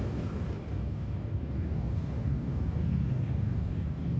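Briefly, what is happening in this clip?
Steady low engine and road rumble from riding an open tuk-tuk through street traffic, with motorbikes and cars around.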